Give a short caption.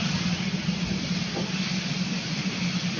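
Twin Rolls-Royce Trent 892 turbofans of a Boeing 777-200ER at takeoff thrust as the jet climbs out.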